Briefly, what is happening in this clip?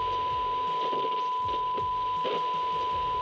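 Steady test-tone beep of the kind played with TV colour bars, held unbroken over crackly static.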